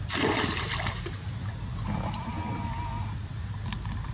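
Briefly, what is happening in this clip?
Splashing as young macaques jump into a pool and swim.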